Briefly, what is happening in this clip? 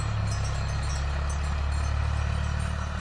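Ghazi tractor's diesel engine running steadily under load while pulling a disk harrow through the field.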